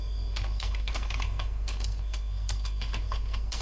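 Typing on a computer keyboard: irregular single keystrokes, with a quick run of several keys near the end.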